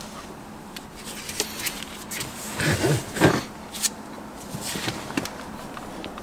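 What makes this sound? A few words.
torque wrench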